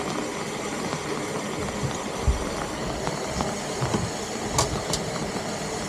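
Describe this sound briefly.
Steady hiss of rain falling on a flooded street.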